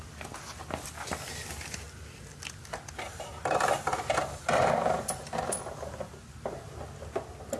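Hand work on a boat's brass drain tube: a steel threaded rod scraping as it is pushed through the tube, in two rough bursts about three and a half and four and a half seconds in. Light clicks and knocks of parts being handled come before and after.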